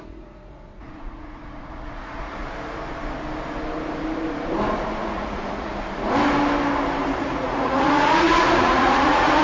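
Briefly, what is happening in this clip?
Lamborghini Huracán LP 610-4's naturally aspirated V10 heard from the open cockpit while driving: the engine note climbs and falls back again and again through gear changes.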